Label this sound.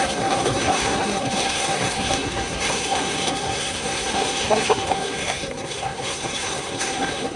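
pipe-spinning machine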